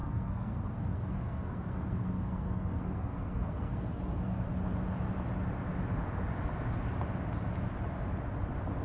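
Steady engine and tyre noise heard from inside a moving car's cabin, a low even hum with road rumble.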